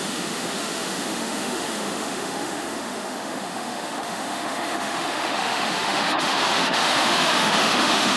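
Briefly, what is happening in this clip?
Ocean surf breaking on a rocky, pebbly shore.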